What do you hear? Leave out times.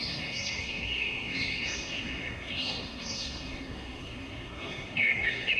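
Birds chirping.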